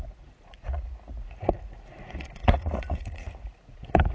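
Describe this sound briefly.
Muffled underwater sound through a camera housing: water rushing and sloshing past in irregular surges as a freediver swims, with sharp knocks and clicks from the gear.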